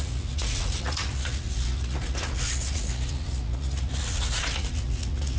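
Pages of a picture book being turned and the book handled: paper rustling with a few soft clicks, over a steady low hum.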